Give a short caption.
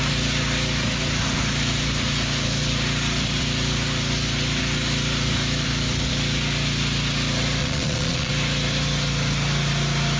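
Pressure washer running steadily, its high-pressure spray hissing against the concrete walk as the wand strips off grime, over the constant hum of the machine's motor and pump.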